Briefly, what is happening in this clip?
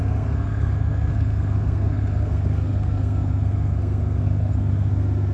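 Vehicle engine running steadily with a strong low hum.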